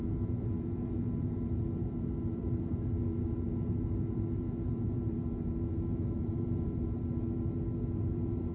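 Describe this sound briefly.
Boeing 737-800's CFM56-7B turbofan engines running at climb power, heard inside the cabin over the wing: a steady rumble with a constant low hum and a fainter high whine.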